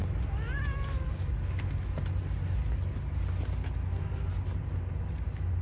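A single short, high call that rises and then levels off, about half a second in, over a steady low hum and a few faint knocks.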